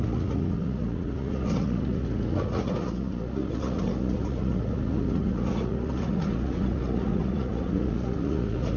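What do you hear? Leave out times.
Cub Cadet Ultima ZT1 zero-turn riding mower's engine running steadily at an even pitch while mowing.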